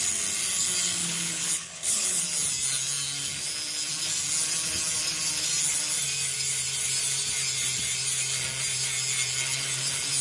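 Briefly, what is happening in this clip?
Electric grinder running.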